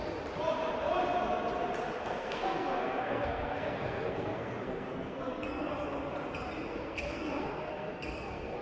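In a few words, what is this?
crowd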